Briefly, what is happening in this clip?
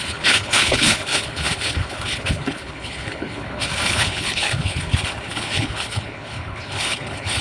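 Thin plastic bag rustling and crinkling in irregular bursts as a kitten paws and bites at it, trying to pull a toy out.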